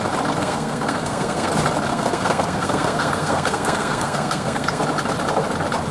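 Hot water pouring from an electric kettle into a small cup during the second half, over a steady background hiss.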